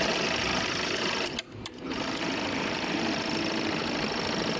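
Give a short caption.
JYL-G2516S computerized industrial pattern sewing machine stitching a shoe upper clamped in its template.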